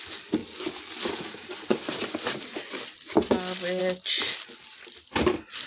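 Rustling and crinkling of items being handled and unpacked from a bag, with many small clicks and a sharp crinkle about four seconds in. A short held vocal sound comes just before that crinkle.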